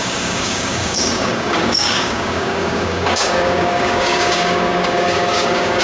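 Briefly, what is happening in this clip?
Multi-head ultrasonic plastic welding machine working on a car dashboard air duct.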